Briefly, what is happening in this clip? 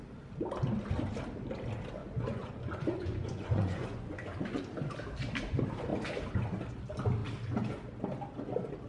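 A scuba diver's exhaled air bubbles breaking the surface of a flooded cave sump.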